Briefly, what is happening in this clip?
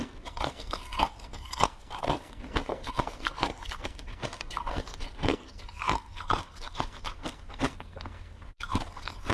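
Close-miked eating sounds: a person biting into and chewing a crisp yellow pastry.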